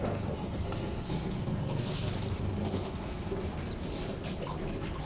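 Water poured over vegetables in a plastic basin, splashing as they are rinsed, in surges: one about two seconds in and a louder one near the end.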